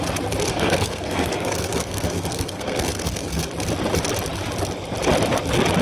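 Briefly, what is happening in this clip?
Rapid, irregular mechanical ticking and clicking over a steady noisy background.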